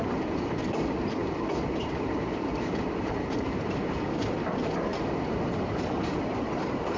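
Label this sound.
train carriage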